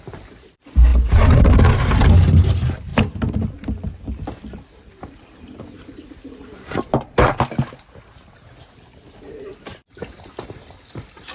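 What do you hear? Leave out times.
Armfuls of split firewood dropped into a brick-lined pit, clattering and thudding onto the wood and ash at the bottom in four separate bursts.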